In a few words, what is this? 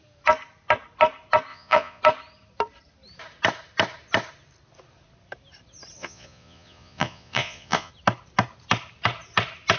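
bamboo strikes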